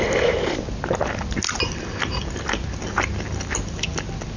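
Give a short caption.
Close-miked eating: spoonfuls of borscht slurped and chewed, with many short wet mouth clicks and lip smacks and a metal spoon scraping and clinking on a glass bowl.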